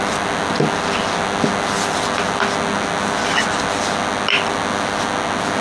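A series of short, light knocks and clicks as a leather lens case and two lens caps are set down on a cloth-covered table, about seven in all. The loudest comes at the very start and another about four seconds in.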